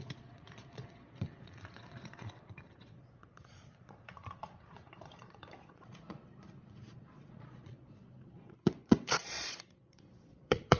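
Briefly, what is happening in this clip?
Metal clicking and clinking from hand tools and parts on the crankcase of a vintage air compressor being taken apart.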